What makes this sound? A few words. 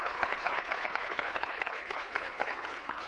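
applause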